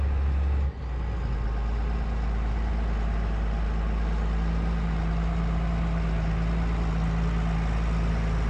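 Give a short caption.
Large diesel engine of a Caterpillar Challenger rubber-tracked tractor running steadily as it drives in towing a disc cultivator.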